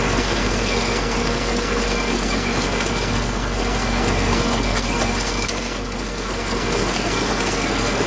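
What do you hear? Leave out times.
A Kverneland 1700 potato harvester working behind a tractor: the tractor engine runs steadily while the harvester's webs and sorting table rattle continuously as they carry potatoes and haulm.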